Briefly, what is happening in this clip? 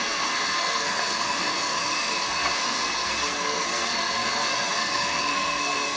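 Robot window cleaner's suction fan running with a steady, fan-like whine while the robot clings to and moves over the window glass.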